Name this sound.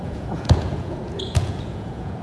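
thud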